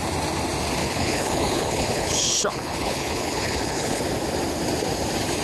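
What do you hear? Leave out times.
Mountain stream water rushing steadily.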